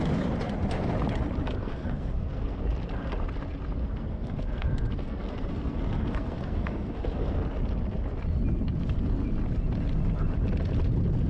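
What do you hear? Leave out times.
Wind buffeting the camera microphone on a moving mountain bike, over the rumble of its knobby tyres rolling on a dirt trail, with frequent small clicks and rattles from the bike.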